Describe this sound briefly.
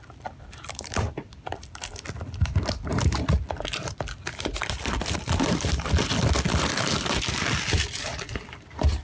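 Packaging of a Pokémon booster box being torn and crinkled as the box is unwrapped and opened.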